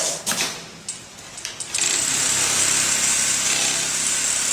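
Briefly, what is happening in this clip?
Automatic pattern sewing machine stitching through a clear plastic template.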